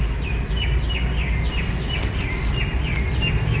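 A small bird calling in a quick series of short, high chirps, each sliding downward, about three a second, over a steady low background rumble.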